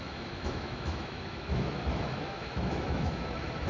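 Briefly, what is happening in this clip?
Hankyu electric train running past along the platform: a steady rumble of the passing cars, with wheels knocking at irregular intervals over rail joints.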